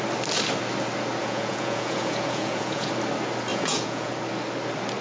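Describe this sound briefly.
Tap water running over a vegetable being rinsed by hand.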